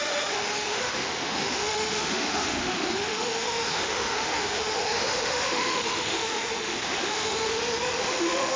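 Several 1/8-scale nitro RC buggies racing at once, their small two-stroke glow engines running together as overlapping engine notes that rise and fall in pitch as each car throttles up and lets off.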